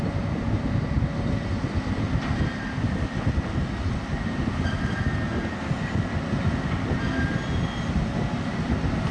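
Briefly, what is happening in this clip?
Grab dredger's crane engine and winches running with a steady low rumble.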